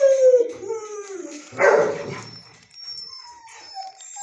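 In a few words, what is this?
dog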